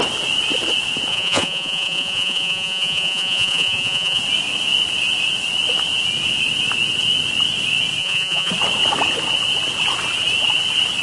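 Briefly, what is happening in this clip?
A steady, high-pitched insect chorus, a continuous even buzz, runs unbroken throughout.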